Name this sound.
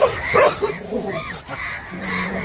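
dog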